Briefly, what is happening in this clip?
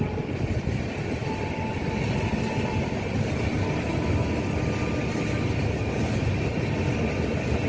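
A rake of LHB parcel vans rolls past on a concrete rail bridge: a steady rumble of wheels on rails with clickety-clack.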